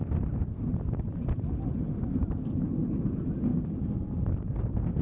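Wind rushing over an action camera's microphone on a moving roller coaster, over the low, steady rumble of the train running along its track.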